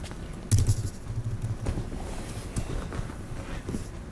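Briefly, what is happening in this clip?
A few scattered clicks and taps on a laptop's keys and trackpad.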